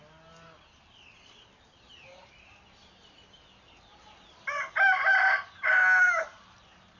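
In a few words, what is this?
rooster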